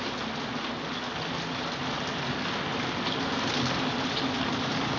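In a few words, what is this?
rain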